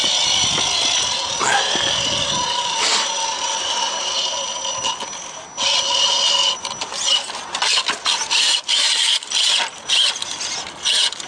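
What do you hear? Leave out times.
A 2.2-scale RC rock crawler's electric motor and gear train whining as it climbs rocks.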